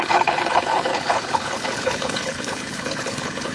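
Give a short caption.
Small single-cylinder stationary engine running steadily, driving a 1920s Bentall grain mill by flat belt.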